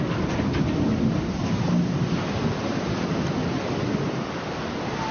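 Water rushing and crashing as a launched ship's hull plunges into the water, throwing up heavy spray: a steady, loud rush of surf. A brief falling tone comes in near the end.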